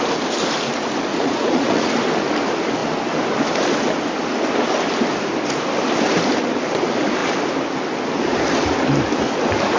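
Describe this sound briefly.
The North Fork of the Virgin River rushing over its rocky bed in a steady wash of noise.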